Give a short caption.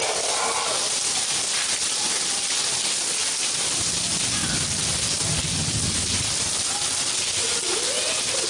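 Steady rain falling on a paved courtyard, an even hiss.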